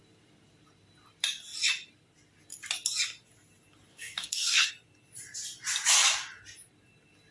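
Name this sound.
spoon and bowl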